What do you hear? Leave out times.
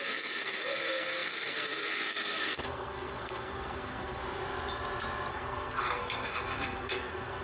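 Flux-core wire welding overhead.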